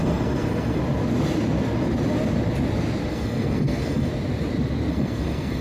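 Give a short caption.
London Underground S Stock train departing.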